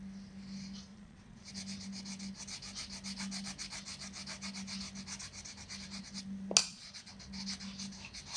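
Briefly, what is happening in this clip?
Wax crayon scribbling back and forth on a colouring-book page.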